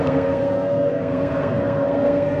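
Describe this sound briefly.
Several 850cc-class racing boats' outboard motors running flat out, overlapping in a steady drone whose pitch drifts slowly up and down as the boats pass around the course.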